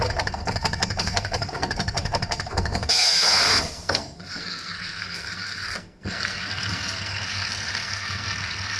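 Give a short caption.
Automatic PCB lead-cutting and through-hole assembly machinery running: a fast, even mechanical rattle and hum of its drives and chain conveyor.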